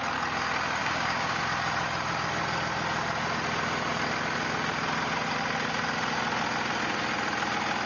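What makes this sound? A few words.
diesel engine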